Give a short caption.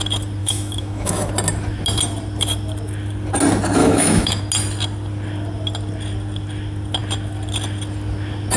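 Hero Glamour clutch plates, steel plates and friction plates, clinking against one another as they are handled and stacked by hand.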